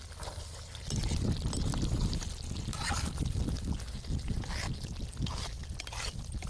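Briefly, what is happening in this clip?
Metal ladle stirring a large aluminium pot of steaming chicken and brinjal curry, with scattered sharp clinks of the ladle against the pot.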